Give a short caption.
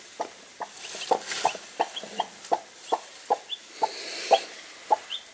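Broody barred hen clucking on her nest.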